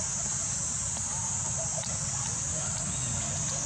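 Steady, high-pitched drone of an insect chorus over a low rumble, with a few sharp clicks, the loudest a little over one and a half seconds in.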